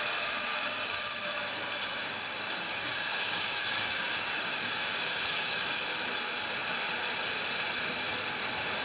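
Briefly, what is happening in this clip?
Model electric train running on the layout's track: a steady motor whine and rattle of wheels on rail, with several high tones over the noise.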